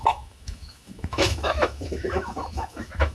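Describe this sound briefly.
Chickens clucking softly with scattered short calls.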